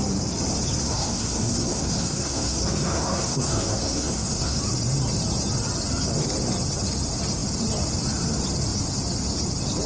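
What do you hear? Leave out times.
Steady high-pitched insect chorus.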